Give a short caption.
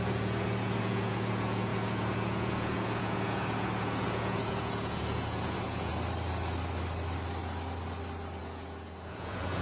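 A train rolling slowly past.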